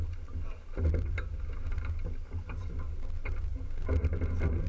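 Wind buffeting the microphone on a small sailboat under way, a steady low rumble, with water splashing and slapping along the hull.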